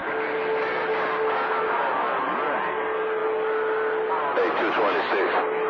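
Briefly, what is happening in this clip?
CB radio receiving skip on channel 28: static and hiss with distant voices coming through garbled and overlapping.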